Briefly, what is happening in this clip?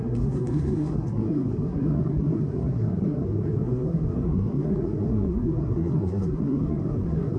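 Steady low rumble of a jet airliner in cruise heard inside the cabin: engine and airflow noise, even and unbroken.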